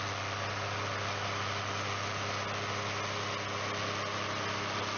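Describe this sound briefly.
Case IH 1455 XL tractor's six-cylinder diesel engine running steadily under load while pulling a plough through the soil.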